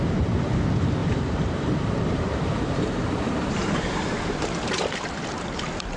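Wind buffeting the microphone over sea water washing against shore rocks: a steady rumbling rush, with more hiss and a few sharp clicks in the second half.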